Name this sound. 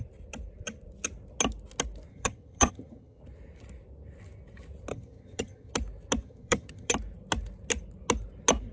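axe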